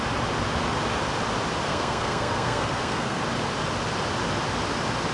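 Steady hiss of wind through trees during a night thunderstorm, with no distinct thunderclap.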